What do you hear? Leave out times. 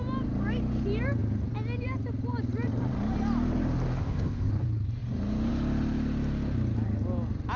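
Four-wheeler (ATV) engine revving under load on a hill climb, its pitch rising and falling repeatedly as the throttle is worked.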